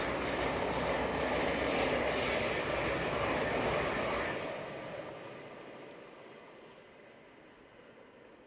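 Thameslink Class 700 electric multiple unit passing close at speed. There is a loud, steady rush of wheel and air noise with repeated clicks from the wheels, which fades away from about four and a half seconds in.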